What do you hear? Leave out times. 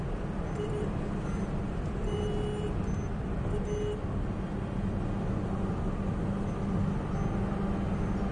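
A car driving at highway speed, heard from inside the cabin: steady engine and tyre rumble.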